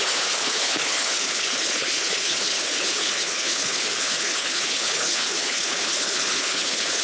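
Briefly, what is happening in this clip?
Steady rush of Bambarakanda Falls, Sri Lanka's tallest waterfall: water pouring down a rock face and splashing onto the rocks below.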